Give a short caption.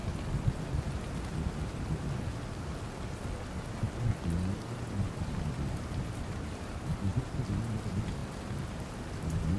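Steady rain pattering, with an uneven low rumble underneath.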